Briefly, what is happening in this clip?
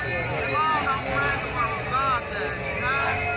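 A person's voice wailing in short, wordless rising-and-falling cries over the steady drone of a vehicle engine.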